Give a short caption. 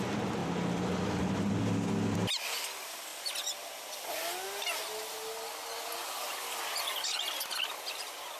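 Traffic on a rain-wet road: a steady hiss of tyres and engines that swells as a vehicle draws close.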